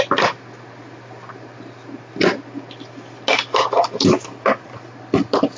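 Cardboard trading-card box and a stack of thick cards being handled: scattered short clicks and snaps, a pair near the start, one alone in the middle and a quick run of them in the second half.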